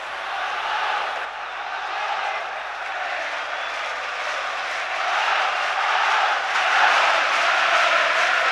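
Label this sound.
crowd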